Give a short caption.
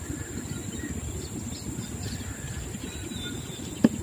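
Steady low rumbling background noise with a few faint short chirps over it.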